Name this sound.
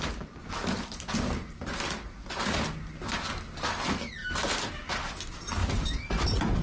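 footsteps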